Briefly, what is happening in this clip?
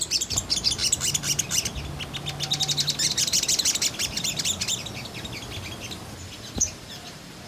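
Olive-backed sunbird singing.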